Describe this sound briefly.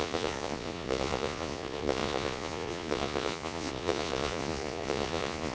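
Freight train of covered hopper cars rolling past at close range: a steady rumble with wheels clicking over the rail joints in a quick, uneven rhythm.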